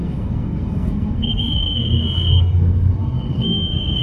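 Street traffic rumble with a vehicle passing, and two long, steady, high-pitched whistle blasts, the first about one and a half seconds in and the second near the end.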